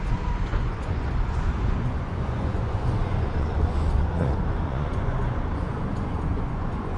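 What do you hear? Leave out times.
Road traffic: a motor vehicle going by close to the microphone, over a steady low rumble.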